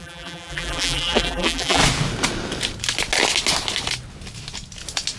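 Clear plastic wrap on a pack of pressed sawdust fuel briquettes being torn and crinkled by hand, with a few sharp snaps followed by stretches of crackling.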